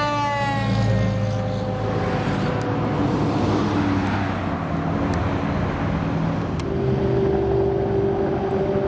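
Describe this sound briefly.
An emergency vehicle's siren.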